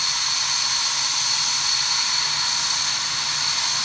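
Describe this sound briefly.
Dassault Mirage F1's single SNECMA Atar turbojet running as the fighter taxis past, a whine falling slightly in pitch over a deep rumble.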